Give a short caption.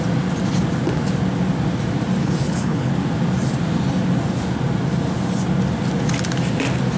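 A steady mechanical hum, like a machine running, with a few short sharp clicks and taps over it.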